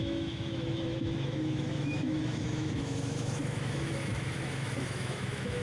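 Engines of motorcycles and float vehicles running together in a slow procession: a steady low drone, with a few faint held tones above it.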